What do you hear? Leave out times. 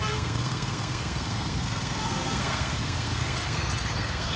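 Road traffic in a jam of lorries and motorcycles: engines running steadily.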